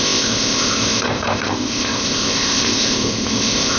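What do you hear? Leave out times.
Chopped red onions sizzling in hot olive oil in a nonstick pan while a wooden spoon stirs them, the oil hissing steadily as they fry toward golden brown.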